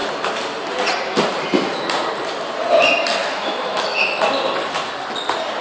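Table tennis ball clicking off paddles and table tops: the last hits of a rally, then scattered ball clicks that carry on throughout from other tables.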